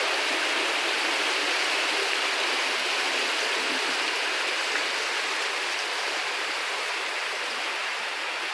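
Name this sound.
stream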